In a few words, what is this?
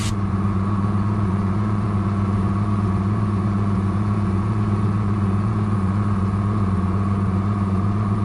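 air gun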